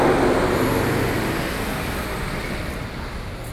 Sec., Hankou St., Wanhua Dist., Taipei City - Construction
Construction, The inside of the building construction, Binaural recordings, Sony PCM D50 + Soundman OKM II, ( Sound and Taiwan - Taiwan SoundMap project / SoundMap20121115-1 )
Wanhua District, 漢口街二段83巷2號, 15 November 2012